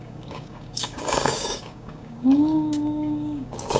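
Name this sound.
slurping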